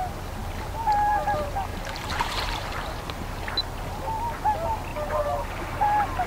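A flock of waterbirds calling: many short, rising and falling calls overlapping one another, over a steady low rumble.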